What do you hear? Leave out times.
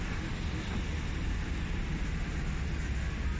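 City road traffic at a busy junction.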